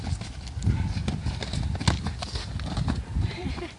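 Boxing gloves landing punches in a sparring bout, with a sharp smack right at the start the loudest, then a few lighter knocks and scuffling over a low rumble.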